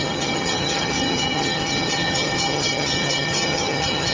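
Narrow-gauge diesel locomotive moving past with its bell ringing in steady, rapid strokes. It starts suddenly just after the beginning and rings over the low running of the engine.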